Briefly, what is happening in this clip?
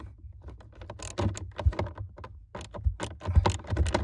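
Socket ratchet clicking in quick irregular runs as an 8mm screw holding the cabin blower motor is backed out.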